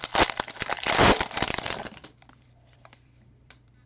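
Foil trading-card pack wrapper crinkling loudly as it is torn open, stopping a little over halfway through; a few faint clicks of the card stack being handled follow.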